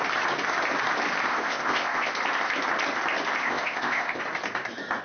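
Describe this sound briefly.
Audience applauding a speaker's welcome.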